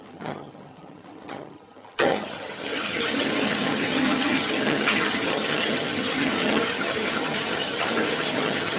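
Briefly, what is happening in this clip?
Jackson Conserver XL-E commercial dishwasher pre-filling its tank.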